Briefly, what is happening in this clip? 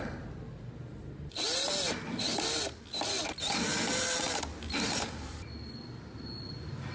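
Moving wooden parts of a hand-carved Fokienia-wood model pickup truck being worked by hand.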